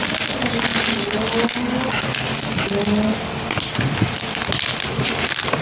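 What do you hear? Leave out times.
Blocks of gym chalk crushed and crumbled by hand over a pile of chalk chunks and powder: a run of crisp crunches and crackles.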